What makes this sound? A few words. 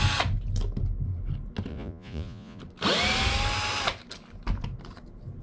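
electric screwdriver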